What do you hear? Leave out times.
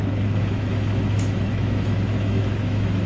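Steady low mechanical hum of a running machine.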